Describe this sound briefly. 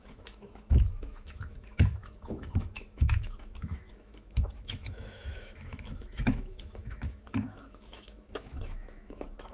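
Close-miked eating sounds: wet chewing and lip smacking of rice and mutton curry eaten by hand, with fingers squishing and mixing rice on a steel plate. The sounds come as irregular clicks and soft thumps throughout.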